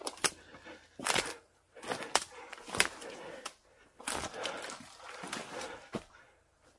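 Footsteps crunching through dry fallen leaves and underbrush at an irregular walking pace, with a few sharp twig snaps and branches brushing past.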